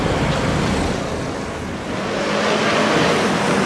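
City street traffic noise, a steady rumble of passing vehicles that dips about two seconds in and swells again.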